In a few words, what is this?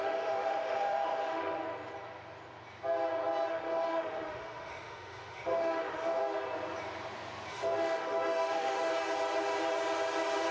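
freight train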